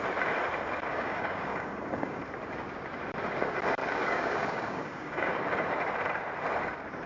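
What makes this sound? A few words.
skis on snow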